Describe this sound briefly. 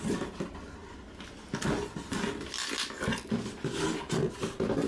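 A cardboard box being opened by hand, its flaps rustling and crackling with irregular sharp snaps.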